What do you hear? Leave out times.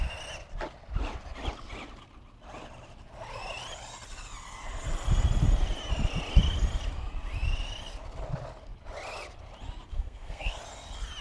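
Radio-controlled trucks' motors whining, the pitch rising and falling over and over as they are throttled up and eased off.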